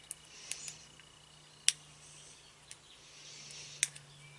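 A steel pick clicking and scraping against a small-engine carburetor as it pries at a needle seat that is stuck fast, swollen from old fuel. There are a handful of sharp little clicks, the loudest about two seconds in, over a faint steady hum.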